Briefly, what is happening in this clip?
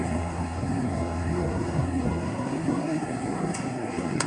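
Metal spoon clinking and scraping against a ceramic plate of rice in scattered short clicks, over a steady low hum.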